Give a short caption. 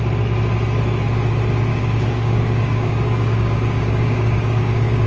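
Zetor Proxima 100 tractor's four-cylinder diesel engine running steadily under load while pulling a reversible plough, heard inside the cab.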